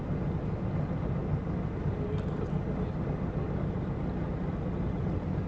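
Steady low rumble of a small motor launch under way on the river.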